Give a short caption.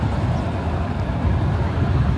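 City street ambience: a steady low rumble, like road traffic, under a general outdoor noise haze.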